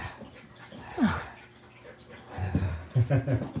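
A West Highland white terrier's play noises while grabbing at a toy: a short falling whine about a second in, then a quick run of low, growly grunts near the end.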